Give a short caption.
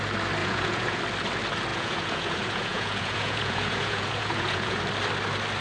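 Fountain water jets spraying and splashing steadily into a shallow basin: a continuous, even rush of falling water.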